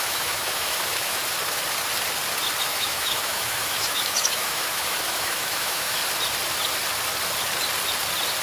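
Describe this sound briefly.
Waterfall rushing steadily, with brief high bird chirps now and then.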